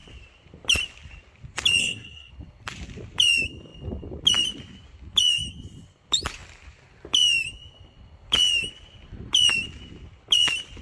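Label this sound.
firework battery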